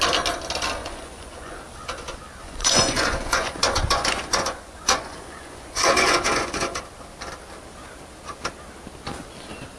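Hand cutters working on steel fence bracing wire to cut off the excess: a few short metallic clicks and rattles, loudest about three seconds in and again about six seconds in.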